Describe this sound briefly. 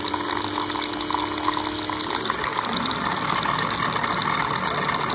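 Single-serve coffee maker pumping hot water out of its spout in a stream into a ceramic mug: a steady pump hum under the splash of the pouring water.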